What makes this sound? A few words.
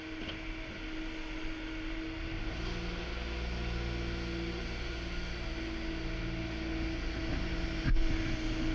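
ice resurfacer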